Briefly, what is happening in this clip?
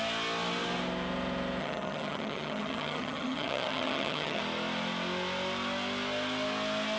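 Ford Falcon XR8's Boss 260 5.4-litre V8 revving hard under load on a chassis dyno during a power run.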